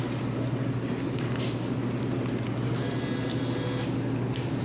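A dollar bill being drawn into the bill validator of a Dixie Narco Bev-Max vending machine by its feed motor, over a steady low hum with a few faint ticks.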